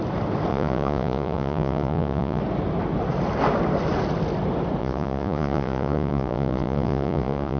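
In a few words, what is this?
ship engine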